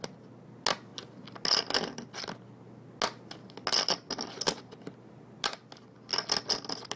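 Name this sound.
poker chips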